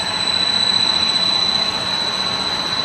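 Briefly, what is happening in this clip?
Pet-chew food extrusion line running: a steady mechanical din from the extruder and its conveyors with a constant high whine.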